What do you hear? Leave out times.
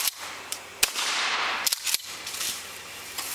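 Shotgun fired at an airborne skeet-style target.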